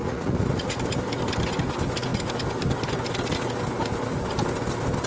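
Steady mechanical hum and rumble, with scattered light metallic clicks and taps from hand work on a bare engine block.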